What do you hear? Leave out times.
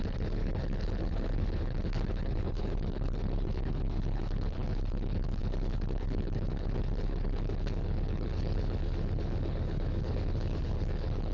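Aircraft engine running steadily, heard from inside the cabin: a loud, constant drone.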